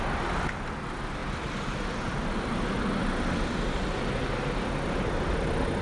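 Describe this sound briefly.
Airbus A330-300's twin General Electric CF6-80E1 turbofans at take-off thrust: loud, steady jet engine noise as the airliner lifts off and climbs away.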